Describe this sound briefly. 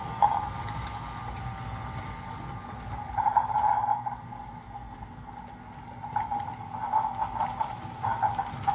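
American Flyer S gauge EP-5 model electric locomotive running with its passenger cars: a steady motor whine over a low rumble, with clicking and clattering of the wheels on the track.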